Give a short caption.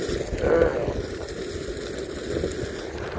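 Meepo Mini 2 electric skateboard on Cloud Wheels rolling over dry fallen leaves and dirt, a steady rolling rush with wind on the microphone.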